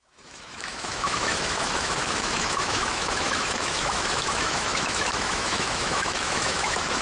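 Steady hiss of falling or running water with faint scattered drip-like ticks, fading in over about the first second.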